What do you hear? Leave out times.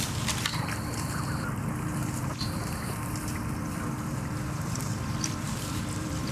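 Canada geese honking now and then over a steady low rumble.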